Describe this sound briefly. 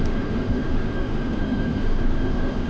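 Steady background room noise: a hum and hiss with a faint, steady high whine running through it.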